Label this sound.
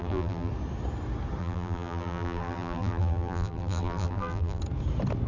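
passing car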